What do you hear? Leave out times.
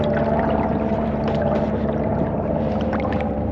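Steady drone of a running engine, such as a boat motor, holding one even pitch throughout, with scattered small clicks.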